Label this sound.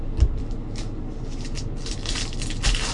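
card pack wrapper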